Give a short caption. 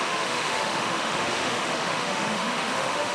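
CNC vertical lathe running: a steady, even machine noise with a faint hum, no change in level.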